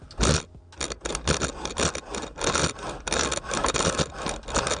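Hand saw cutting through a metal shower-door top rail held in a plastic miter box: rasping back-and-forth strokes about two a second, starting about half a second in.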